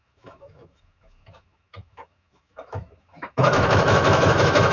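Light taps of paper pieces being positioned, then about three and a half seconds in an electric sewing machine starts stitching at speed through the paper scraps, a fast even run of needle strokes.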